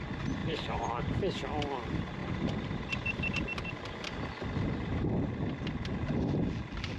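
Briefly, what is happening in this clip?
Wind rumbling on the microphone in an open fishing boat, with scattered clicks and knocks from handling a spinning rod and reel.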